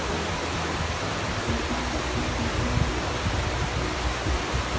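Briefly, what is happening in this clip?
Small cascade of white water pouring down a narrow stone-walled channel, a steady, even rush of water.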